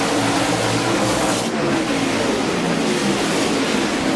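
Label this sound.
race car engines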